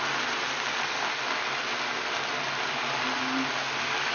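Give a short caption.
Marinated chicken breast fillets sizzling in oil in a nonstick frying pan, a steady dense hiss.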